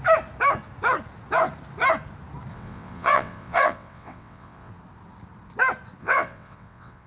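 Small black terrier giving short, sharp barks in quick runs: five in about two seconds, then two, then two more near the end.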